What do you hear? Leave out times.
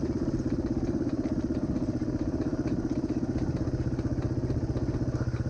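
Yamaha Serow 225's single-cylinder four-stroke engine pulling a dirt bike along a trail at a steady throttle.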